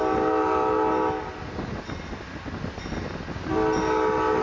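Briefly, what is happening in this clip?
Amtrak diesel locomotive's horn sounding a string of seven blasts of varying length for a grade crossing.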